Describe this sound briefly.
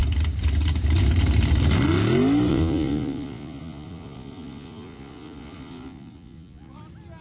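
Mud-race truck's engine revving hard while it churns through a mud pit, the note climbing and falling again and again with the throttle.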